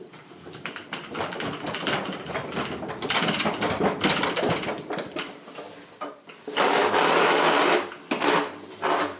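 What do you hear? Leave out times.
Walker wagon's wheels rolling over a tile floor as it is pushed.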